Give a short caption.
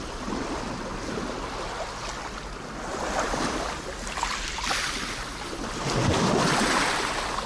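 Sea waves washing and breaking: a rush of water that swells and fades.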